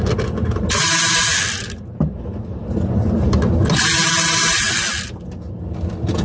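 Cordless electric ratchet running in two bursts of about a second each, spinning out the water pump pulley bolts on a MerCruiser 5.0 V8.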